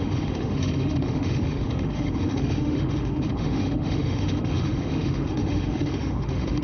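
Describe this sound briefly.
Steady engine and tyre noise from inside a moving car, as picked up by its dashcam.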